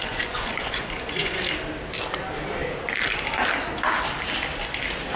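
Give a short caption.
Flat wooden spatula scraping and clicking against a terracotta cooking pan as fried cashews are scooped out of the ghee onto a clay plate: a scatter of short scrapes.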